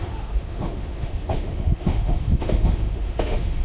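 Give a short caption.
Tapovan Express passenger coach running along the track: a steady low rumble with irregular clattering knocks as the wheels cross rail joints and points.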